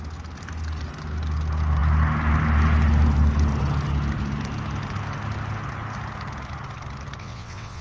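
Water spraying from an upright drainfield pipe under pump pressure during a pressure test of the drainfield lines: a hiss of spray over a low rumble, both swelling about one and a half to three and a half seconds in after a brief dropout at the start.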